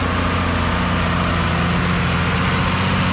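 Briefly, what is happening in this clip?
John Deere 3650's 5.9-litre six-cylinder diesel engine running steadily under load while pulling a plough.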